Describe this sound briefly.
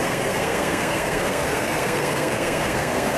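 Steady rush of water falling from a waterfall.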